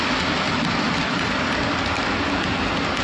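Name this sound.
model train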